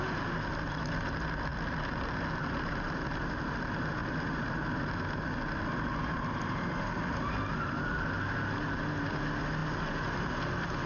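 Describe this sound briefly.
A vehicle's motor running steadily and continuously, with a dense, even noise and faint wavering tones.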